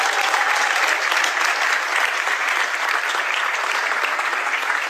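Audience applauding: a crowd's steady, dense clapping.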